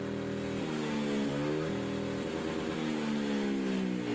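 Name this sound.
scooter exhaust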